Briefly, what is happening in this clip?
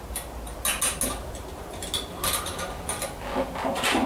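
A dip belt's metal chain and weight plate clinking and knocking as the plate is hooked on and lifted.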